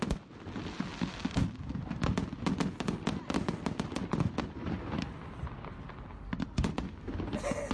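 Fireworks display: aerial shells bursting in a rapid, irregular string of sharp bangs, thinning to a short lull past the middle before another cluster of bangs.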